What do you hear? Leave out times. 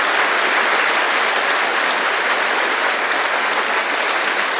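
Audience applauding after a talk ends.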